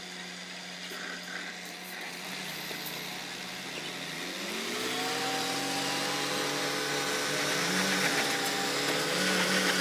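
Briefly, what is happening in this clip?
Semi-truck's diesel engine revving under load while hauling a boat trailer up a ramp.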